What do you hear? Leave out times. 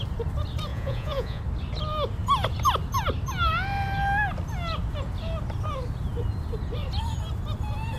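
Seven-week-old German Shorthaired Pointer puppies whining and whimpering in many short, high whines.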